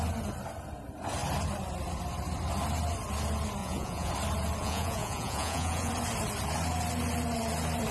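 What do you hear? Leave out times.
Heavy off-road truck engine labouring under load as the truck churns its six wheels through deep mud. The revs rise and fall.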